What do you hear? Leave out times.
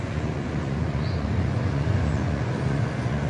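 Steady rumble of distant city traffic heard from high above the street.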